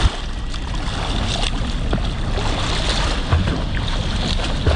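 Water splashing and churning from a swimmer's front-crawl arm strokes in the catch-up drill, with irregular splashes as the arms enter and leave the water. A steady low rumble of water and wind against a microphone at the water's surface runs underneath.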